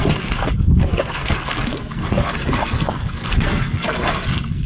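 Hooked redfish thrashing at the water's surface, a run of irregular splashes, with wind noise on the microphone.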